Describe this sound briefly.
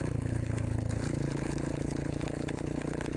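Kawasaki KLR650 single-cylinder four-stroke engine on a dirt track.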